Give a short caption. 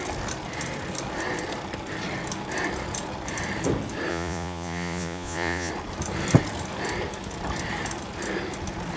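Steady wind and road noise from a bicycle-mounted camera on a climb.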